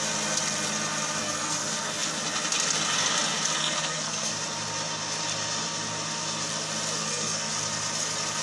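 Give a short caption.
Kubota compact tractor's diesel engine running steadily under load while it drives a PTO-powered rotary brush mower cutting dense weeds, with a steady whir and hiss from the spinning blades.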